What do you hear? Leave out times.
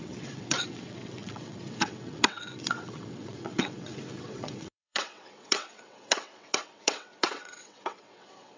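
Cleaver striking lemongrass stalks on a wooden chopping board.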